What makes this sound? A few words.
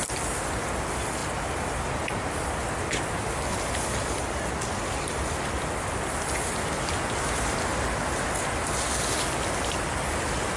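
ambient noise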